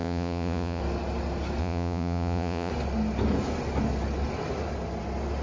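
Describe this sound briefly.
Bobcat compact track loader's diesel engine running steadily, with a hum that comes and goes as the loader arms raise and lower the Vail brush cutter.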